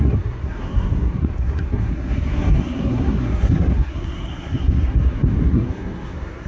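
Car driving on a dusty dirt track, heard from inside the cabin: a steady low road rumble with frequent thumps and jolts from the rough surface.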